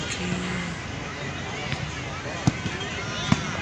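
Two sharp thuds of a football being struck, under a second apart, about two-thirds of the way in, over distant shouting players.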